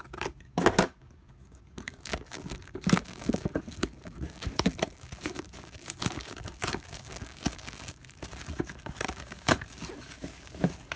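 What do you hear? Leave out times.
Cardboard hobby box being cut and torn open at its taped seals.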